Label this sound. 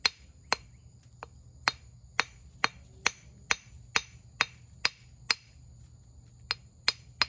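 hammer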